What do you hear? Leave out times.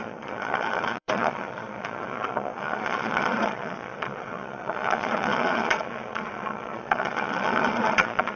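Sewer inspection camera's push cable being fed down the line in strokes.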